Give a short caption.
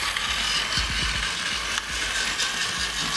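Battery-powered Plarail toy train pulling away.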